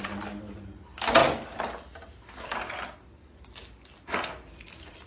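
Handling noise: a few separate sharp taps and rustles, about four in all, the loudest about one and a half seconds in and another near four and a half seconds.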